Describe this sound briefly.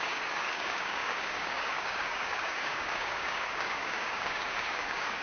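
Audience applause after a band piece ends.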